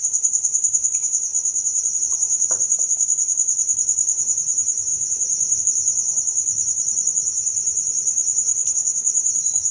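Steady, high-pitched insect trill, pulsing rapidly and without a break.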